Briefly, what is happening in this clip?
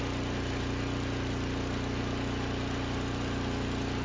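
Craftsman 522 two-stage snowblower's 5 hp Tecumseh Snow King engine running steadily after a cold start.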